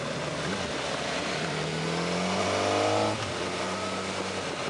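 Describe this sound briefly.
Suzuki GSX-R 1000 inline-four motorcycle engine, heard from the rider's seat, revving up and easing off several times as it accelerates and slows. A steady rush of wind noise runs underneath.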